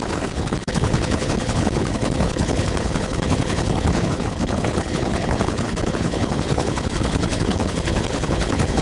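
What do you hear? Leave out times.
Bell UH-1 Huey helicopter in flight, heard from inside the cabin: a steady, loud, rapid beat of the rotor blades over the turbine's thin steady whine.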